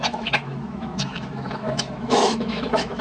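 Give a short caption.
Close-miked eating of instant cup noodles: wet slurps of noodles, sips of broth from the paper cup, and chewing. These come as many short, irregular slurps and smacks.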